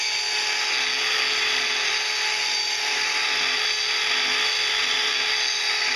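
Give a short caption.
Angle grinder running steadily with its disc against a stainless-steel rod, grinding the handle of homemade pliers, a constant motor whine over a harsh grinding hiss.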